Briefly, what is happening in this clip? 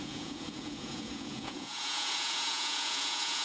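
Homemade turbojet built from a small turbocharger, running steadily: a loud rushing noise with a faint whine.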